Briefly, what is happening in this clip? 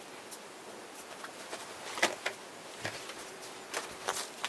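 Scattered light clicks and taps from a phone being handled and moved about.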